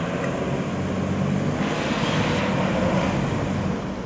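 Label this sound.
fire engine siren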